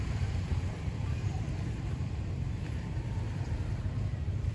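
Steady low engine rumble of a motor vehicle close by, likely a motorbike, over general market street noise.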